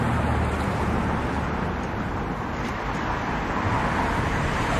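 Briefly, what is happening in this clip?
Diesel locomotives of a freight train running steadily: a low engine drone under a broad even noise.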